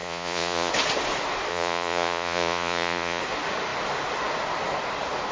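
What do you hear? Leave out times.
ICF passenger coach wheels running over the track at speed, with a steady rumble and a clickety-clack of wheel beats.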